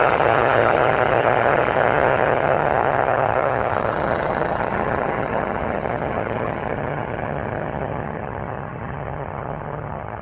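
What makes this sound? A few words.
jet airliner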